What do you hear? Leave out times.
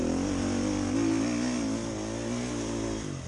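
Dirt bike engine heard from on the bike, revving up and down as it is ridden: the pitch climbs under throttle.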